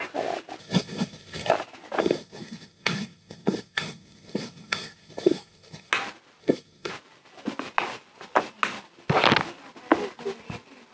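Slime being squeezed and mashed by hand: a run of short, irregular wet squishes and clicks, with one much louder pop about nine and a half seconds in.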